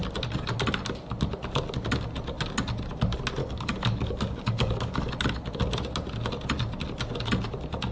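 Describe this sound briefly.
Continuous fast typing on a Mars Pro Shooting Star mechanical keyboard with fully lubed silent red linear switches and PPS keycaps: a dense, unbroken stream of keystroke clacks.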